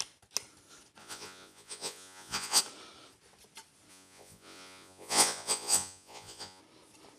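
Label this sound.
wrench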